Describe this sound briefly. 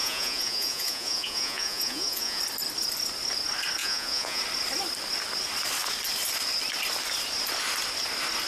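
Insects chirring in a steady, high-pitched chorus, with faint scattered clicks and rustles.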